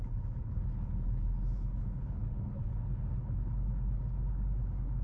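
Semi truck's diesel engine running steadily as the truck creeps forward at low speed, heard from inside the cab as an even, low-pitched drone with a faint steady whine above it.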